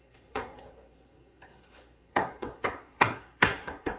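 Steel bench scraper chopping down through riced potatoes onto a wooden butcher block, cutting in the egg and olive oil: a single knock about half a second in, then a quick run of about eight chops.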